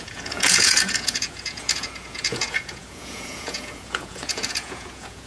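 Small clicks and scraping of wires and a plastic wire nut being handled in an electrical box as a wire pigtail is undone, with a brief cluster of clicks about half a second in and faint scattered ticks after.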